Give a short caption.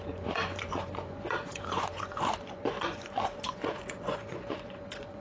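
Close-miked chewing of a mouthful of spicy oyster salad topped with crispy fried shallots.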